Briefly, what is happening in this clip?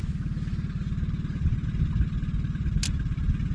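Boat outboard motor running steadily at low speed, a fast even low pulsing.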